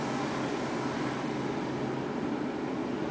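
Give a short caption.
Steady car noise heard from inside the cabin: an engine hum and tyre rumble.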